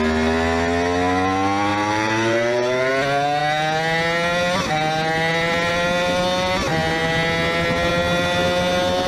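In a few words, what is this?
motorcycle engine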